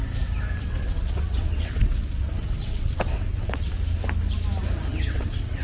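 Outdoor park ambience: birds chirping in short falling calls over a steady high hiss and a low rumble, with scattered sharp clicks and one louder thump about two seconds in.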